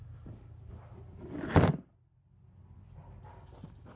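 A camera tipping over and landing with a single loud thud just before two seconds in, after some faint handling rustle over a low steady hum; it is quieter after the knock.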